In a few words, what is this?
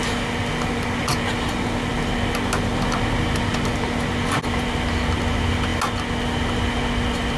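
bike chain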